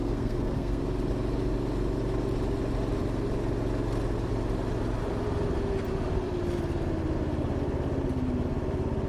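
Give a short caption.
A go-kart's Predator 420cc single-cylinder engine running under throttle as the kart drives.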